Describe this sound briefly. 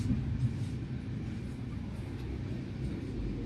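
Steady low rumble of a moving train heard from inside a passenger coach.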